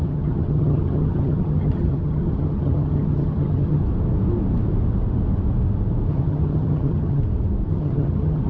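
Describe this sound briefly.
Steady low rumble of tyre and engine noise inside a moving car's cabin, with a few faint clicks.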